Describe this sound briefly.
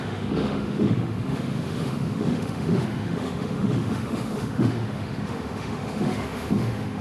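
Several motorcycle engines running steadily at low speed, a continuous low rumble.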